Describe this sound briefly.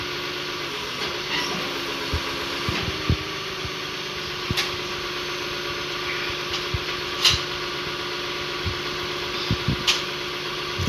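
Tow truck's engine idling steadily.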